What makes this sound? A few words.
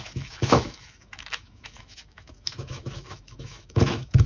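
paper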